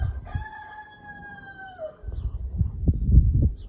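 A rooster crowing once: a short opening note, then a long held call that drops in pitch at its end, about two seconds in all. A louder low rumbling noise follows in the second half.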